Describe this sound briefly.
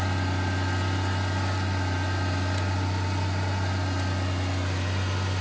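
John Deere tractor's diesel engine running steadily under load, a constant low drone as it pulls a mounted reversible plough through wet soil.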